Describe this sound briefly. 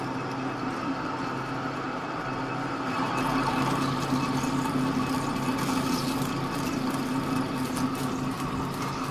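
Lathe with its 2.8 kW motor driving the spindle directly off a frequency inverter, running steadily under load with a low hum and a whine while the cutter takes a 7 mm deep cut in a steel bar at 0.2 mm per revolution feed. The cut is going harder, the spindle speed a little low for it.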